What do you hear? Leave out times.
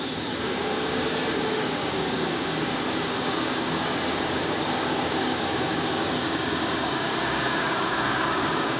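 Engines of a coach bus and an SUV labouring through deep mud: a steady drone that wavers slightly in pitch.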